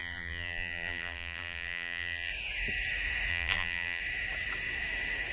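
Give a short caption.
Steady, high-pitched chorus of insects.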